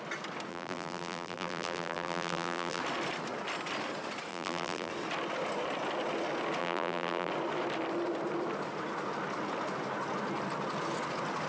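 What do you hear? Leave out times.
Miniature ride-on steam train running along its track, with steady wheel-on-rail running noise.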